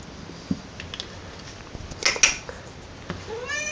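Snow Bengal kitten giving one short meow near the end, its pitch rising then falling. A little before, two sharp knocks in quick succession are the loudest sounds.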